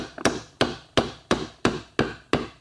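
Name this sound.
hammer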